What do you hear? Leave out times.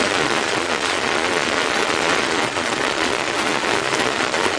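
Steady rain falling on the roof and windows of a Toyota 4Runner, heard from inside the back of the vehicle: an even hiss with many small drop ticks.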